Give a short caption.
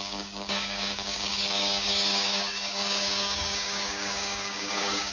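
A handheld 1000 W continuous-wave fiber laser cleaner with a wobble scan head burning paint and rust off a steel bar: a dense, steady hiss with a steady buzzing hum underneath.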